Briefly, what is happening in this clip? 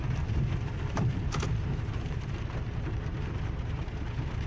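Rain, over a steady low rumble.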